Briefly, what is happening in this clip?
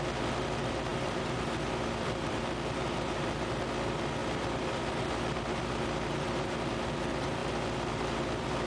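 Light single-engine propeller aircraft's piston engine and propeller running steadily in level flight, heard from inside the cockpit as a constant drone over rushing air.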